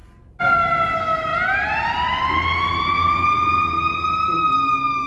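Ambulance siren in wail mode, starting abruptly about half a second in: a slow rise in pitch over a few seconds, then a slow fall near the end, over low city traffic rumble.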